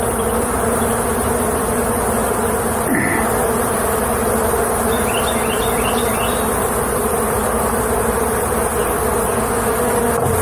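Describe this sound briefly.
Honeybees buzzing in a steady hum around an opened hive.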